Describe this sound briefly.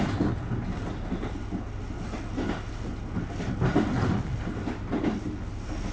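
A KiHa 200 series diesel railcar running at speed, heard from inside the carriage: a steady rumble from the engine and running gear, with the wheels clicking over rail joints.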